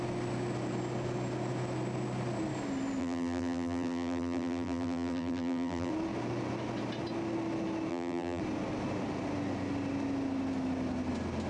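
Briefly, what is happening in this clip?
Fire engine running with a loud, steady engine and road noise.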